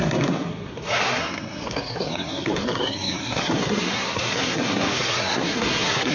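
Fireworks display: repeated bangs and crackling bursts, with several high whistles sliding down in pitch.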